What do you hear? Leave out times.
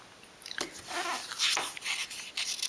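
Glossy catalogue pages handled and turned.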